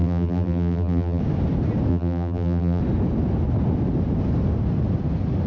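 Loud, steady wind noise buffeting a camera microphone on a car driving at road speed, with the rumble of road noise underneath; it starts and cuts off suddenly.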